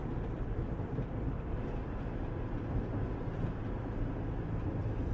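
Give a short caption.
Steady engine and road noise heard inside a moving van's cabin, with a low, even engine hum under the rolling tyre noise.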